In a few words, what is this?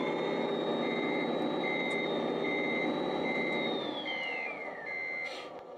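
RC dump truck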